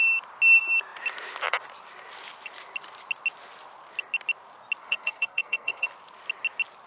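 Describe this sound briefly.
Handheld metal-detecting pinpointer probe beeping as it is pushed through soil and mulch.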